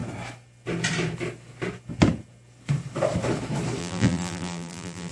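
Pots and utensils clattering at the kitchen sink, with a few sharp knocks and scrapes.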